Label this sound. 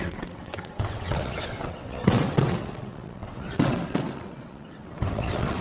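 fireworks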